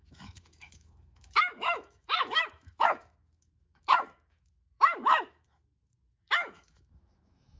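Mini Australian Shepherd puppy, a couple of months old, barking at its own reflection in a mirror: about nine short, high-pitched barks in quick bunches.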